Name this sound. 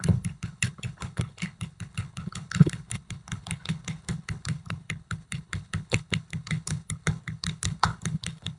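spoon stirring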